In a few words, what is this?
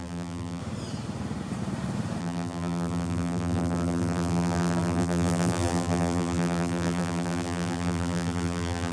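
road traffic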